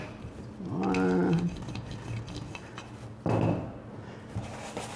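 Kitchen handling sounds on a stainless steel worktable: a wooden rolling pin working biscuit dough, with a single sharp metallic clack about three and a half seconds in as metal meets the steel top, then the metal biscuit cutter being pressed into the dough.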